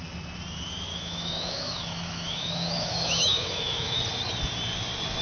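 Parrot AR.Drone quadcopter's rotors spinning up for take-off and flying: a high whine that rises and falls in pitch as the throttle changes.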